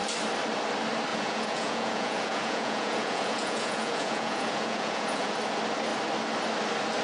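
Steady whirring hum of an inverter TIG welder's cooling fan running at idle, with a few faint clicks.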